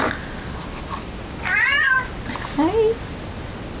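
A sharp click from the hand-held craft paper punch at the start, then a house cat meows twice, about two seconds in and again a second later, the second call shorter and rising.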